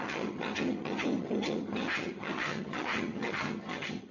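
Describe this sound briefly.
Hand tools cutting a walnut panel.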